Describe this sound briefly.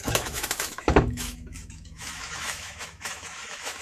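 Cardboard trading-card box being handled and opened.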